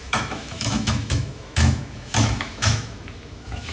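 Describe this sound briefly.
Hands fitting a steel threaded lead screw into a 3D-printed bearing holder on a 3D printer frame, making scattered small clicks, knocks and rubbing of metal against plastic.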